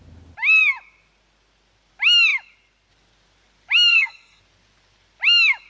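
Little owl calling: four high calls, each rising then falling in pitch, evenly spaced about a second and a half apart.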